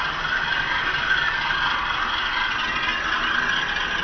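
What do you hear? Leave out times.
HO-scale model train running on track, heard close up from a car in the train: a steady mechanical clatter and whir of wheels and running gear.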